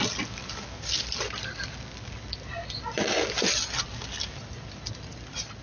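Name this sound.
plastic sheet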